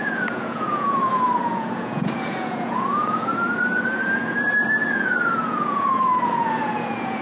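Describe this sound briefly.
QFRS fire truck siren on a slow wail.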